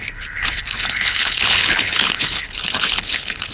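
Plastic courier mailer crinkling and crackling as hands pull it open and off a parcel, in quick irregular rustles, loudest about one and a half seconds in.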